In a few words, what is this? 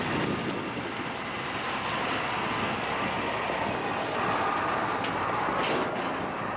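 wind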